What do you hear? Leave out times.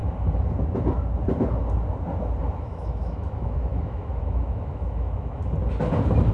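Sotetsu Main Line commuter train running, heard from the driver's cab: a steady rumble from the running gear, with wheels clicking over rail joints now and then.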